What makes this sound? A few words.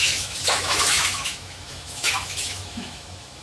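water splashing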